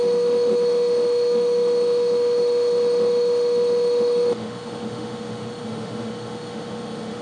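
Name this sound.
vacuum cleaner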